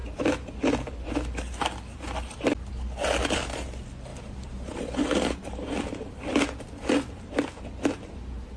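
Close-miked crunching of frozen ice chunks coated in matcha powder as they are bitten and chewed: a run of sharp crunches a few per second, with a fresh bite taken about three seconds in.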